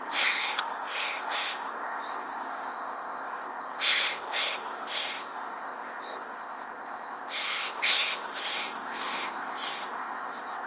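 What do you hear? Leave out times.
Crows cawing in short series of two to four harsh calls, several series in turn with pauses between, over a steady background hiss.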